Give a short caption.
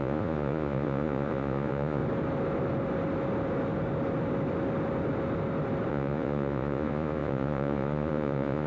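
Airbus A320 passenger cabin in cruise beside the wing-mounted jet engine: a loud, unchanging rush of engine and airflow noise with a steady mid-pitched hum running through it.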